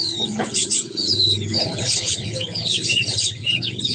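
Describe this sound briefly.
Many caged songbirds chirping and calling together: a dense run of short, quick chirps and whistles that rise and fall, over a steady low hum.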